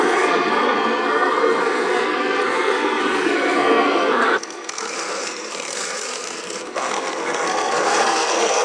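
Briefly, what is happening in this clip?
Electric drive motor and gearbox of an RC scale crawler truck whining as it grinds through deep mud.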